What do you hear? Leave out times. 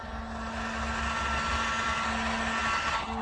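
Heat gun switched on and running, its fan motor giving a steady whine over the rush of blown air.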